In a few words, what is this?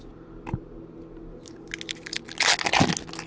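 card pack wrapper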